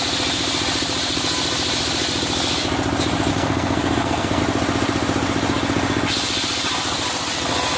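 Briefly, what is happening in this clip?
Engine of a portable circular-saw sawmill running steadily with a fast, even pulse.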